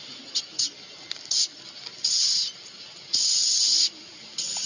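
A series of hisses: a few short ones and three longer ones, each about half a second long.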